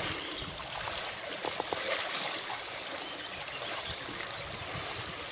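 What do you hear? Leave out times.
Shallow, muddy river water trickling and lapping, with low rumbling on the microphone that comes and goes.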